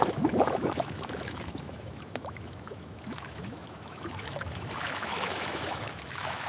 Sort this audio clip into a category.
Sound effects > Natural elements and explosions